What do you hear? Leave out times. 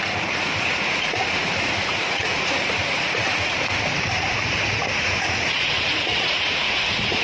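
Light rain falling steadily, a soft even hiss with scattered faint drops ticking.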